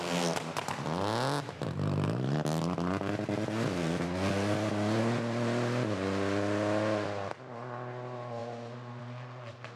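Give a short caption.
Rally car engine revving hard.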